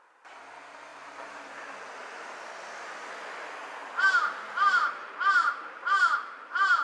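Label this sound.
crow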